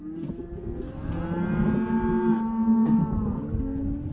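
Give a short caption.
A herd of cattle mooing and bawling, many long calls overlapping one after another.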